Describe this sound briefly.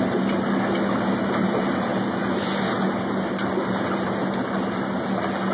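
Steady hum of the boat's electric drive motor running at low speed on 6 volts, over a wash of water noise.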